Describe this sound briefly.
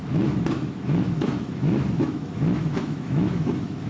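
Race car engine revved in neutral, the throttle blipped over and over in a quick, regular rhythm, each rev rising and falling in pitch.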